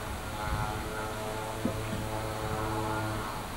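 A faint, steady hum with a stack of overtones, fading out shortly before the end, and a single soft knock about one and a half seconds in.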